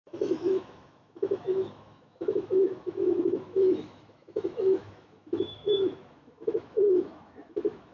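Domestic pigeons cooing, a steady string of low coos about one a second.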